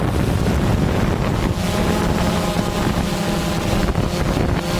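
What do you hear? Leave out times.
Quadcopter drone's motors and propellers buzzing steadily at close range, with wind on the microphone. Now and then a fainter engine sound rises and falls beneath it, from dirt bikes revving on the track.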